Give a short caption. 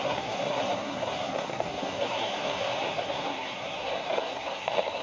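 John Deere 4430 tractor's six-cylinder diesel running steadily, driving a New Holland 358 grinder-mixer through the PTO as it grinds barley, with a dense rattling grind over the engine note.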